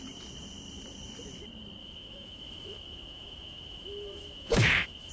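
Night insects trilling in one steady high note, fading out for a few seconds midway and coming back near the end. Two loud, sudden hits about a second apart near the end.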